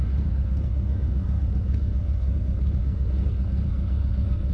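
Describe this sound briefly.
1985 Harley-Davidson FXRT's Evolution V-twin idling steadily while the bike stands still, a loud, even low beat with no revving.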